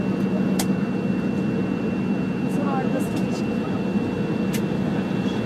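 Cabin noise of an Embraer 170 taxiing on the ground: the steady rumble of its General Electric CF34-8E turbofans with a thin, steady high whine and a low hum. A few sharp clicks come about half a second in and again near the end.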